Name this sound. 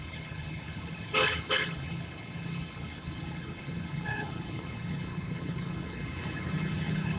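car horn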